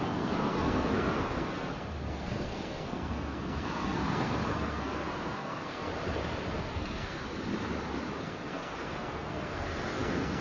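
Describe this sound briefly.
Small waves breaking and washing up a sandy beach.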